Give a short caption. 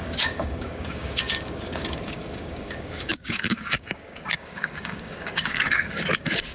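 Socket wrench working a cylinder head bolt: scattered sharp metallic clicks and clinks of the wrench, socket and extension, some in quick runs of several clicks, as the bolt is turned to a set angle.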